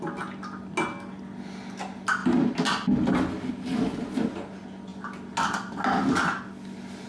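Kitchen items being handled and knocked together: plastic measuring cups clattering against a metal bowl, with a plastic jug moved about. The clatter comes in clusters, loudest about two and a half seconds in and again about five and a half seconds in.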